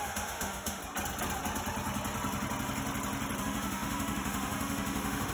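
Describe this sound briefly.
Kohler small engine on a Woodland Mills HM130Max sawmill being recoil-started cold: the starter rope is pulled.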